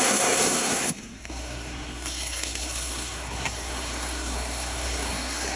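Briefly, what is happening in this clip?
Pressure washer running with a steady motor hum, with several spells of hissing water spray over a car wash; the sound changes abruptly several times as short clips are cut together.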